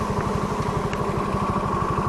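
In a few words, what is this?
motorcycle engine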